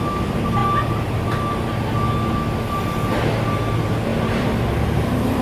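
Subway train rumbling steadily with a faint, steady high-pitched whine, the rumble building slightly near the end as the train draws closer.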